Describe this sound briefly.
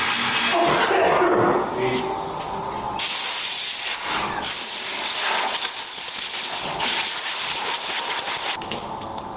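Compressed-air blow gun hissing in long blasts, blowing drilling debris off a steel crash bar.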